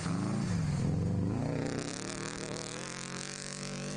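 Subaru Impreza rally car's flat-four engine passing close: the revs dip and pick up again twice through the corner, loudest about a second in, then climb steadily as it accelerates away.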